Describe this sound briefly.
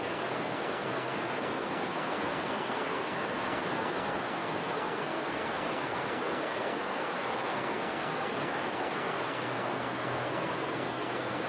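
Baltic Sea surf on a sandy beach: small waves washing ashore, heard as a steady, even rush without distinct breaks.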